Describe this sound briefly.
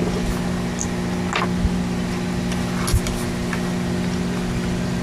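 Plastic Lego bricks clicking as they are handled and pressed together.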